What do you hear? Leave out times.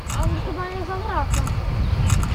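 People's voices talking over a steady low rumble, with a few short, sharp high ticks.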